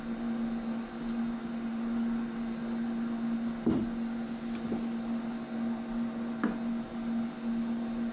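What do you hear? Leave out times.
Steady electrical hum under scattered metallic clicks and clunks from a hand bait injector and metal bait molds being handled.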